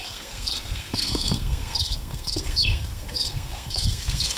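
High-pitched chirping repeated two to three times a second, some chirps falling in pitch, over low thumps and a few knocks.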